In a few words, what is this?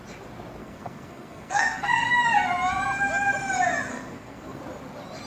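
chicken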